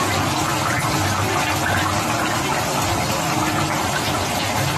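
Curry gravy simmering in a pan, a faint steady bubbling with scattered small pops.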